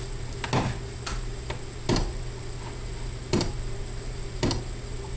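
Computer mouse clicking: four sharp clicks at uneven intervals, with a couple of fainter ones between, over a steady low hum.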